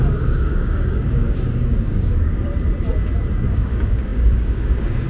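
Busy city street ambience: a steady low rumble of traffic with indistinct voices of people passing by.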